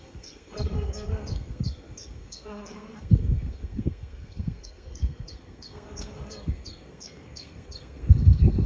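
A bee buzzing in three short passes close to the microphone, with wind rumbling on the microphone and strongest near the end.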